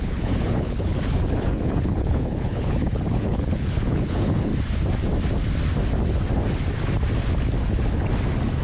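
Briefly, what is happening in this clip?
Steady, heavy wind noise buffeting the microphone, with rushing water underneath.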